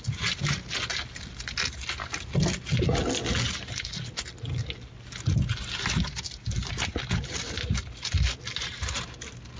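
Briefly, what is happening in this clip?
Stainless steel worm-drive hose clamps handled and slid into place around a pipe patch by gloved hands.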